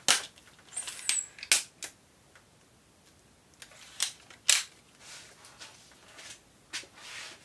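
Several sharp clicks and knocks with soft scraping between, the loudest about four and a half seconds in: hands working on the trigger of a Gamo Swarm break-barrel air rifle.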